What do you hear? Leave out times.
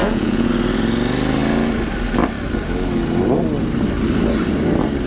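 A group of superbike engines running and revving at low riding speed, their pitch rising and falling over and over, with several engines overlapping. They are heard close up from one of the bikes.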